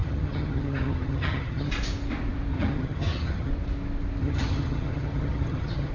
Taipei City, Taiwan - Construction beat sound
Construction beat sound, Sony PCM D50 + Soundman OKM II